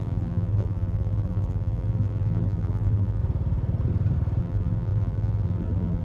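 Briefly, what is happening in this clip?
Small motorcycle engine running steadily while riding, with a fast low throb.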